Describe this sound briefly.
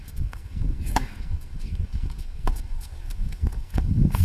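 Tennis rally on a hard court.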